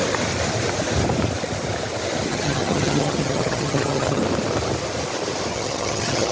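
Steady rush of a fast mountain river, with wind gusting over the microphone.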